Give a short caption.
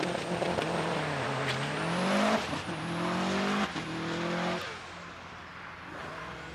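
Single-seater race car engine revving hard and accelerating through the gears.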